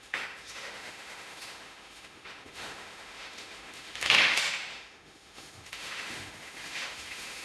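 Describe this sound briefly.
Dancers' bodies and hands sliding and scraping on a studio floor, scattering small loose pieces across it in irregular rustles and scrapes.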